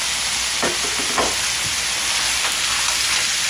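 Diced chicken breast and chopped onion sizzling steadily in hot oil in a nonstick frying pan, with a few sharp knocks of a cooking utensil against the pan, the loudest about a second in.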